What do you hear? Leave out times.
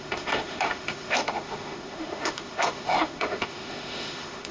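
Metal snap hook of a Willans racing harness strap clicking and clinking against its floor eye-bolt anchor as it is hooked on by hand: irregular sharp clicks.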